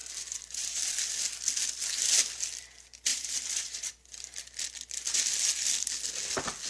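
Clear plastic packaging crinkling and rustling in quick bursts as it is handled and wrapped around a small wax warmer. There are short pauses around the middle, and a light knock or two near the end.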